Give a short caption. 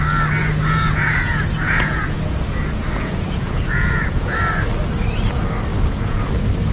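Crows cawing in short repeated bursts, with outdoor traffic.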